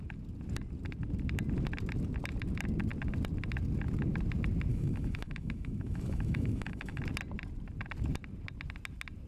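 Mountain bike riding fast over a rough dirt trail, heard through a handlebar-mounted camera: a loud, continuous low rumble of tyres and frame over the bumpy ground, with many sharp rattling clicks from the bike and mount.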